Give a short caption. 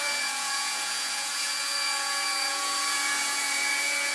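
Hubsan Lynx H101B micro RC helicopter's electric motors and rotors whining steadily in a hover, the pitch wavering slightly.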